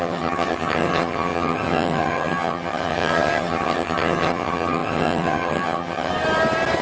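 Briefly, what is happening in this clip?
Compact wheel loader with a front snow-plow blade running as it clears a street.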